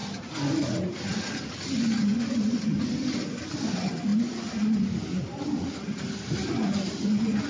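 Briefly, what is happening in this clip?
KSC093A three-system, 18-gauge computerized flat knitting machine running, its carriage shuttling across the needle bed with a mechanical whir and scattered clicks.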